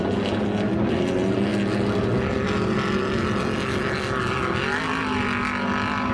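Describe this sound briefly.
Off-road race vehicles' engines running hard as they pass at speed: first the revs waver up and down.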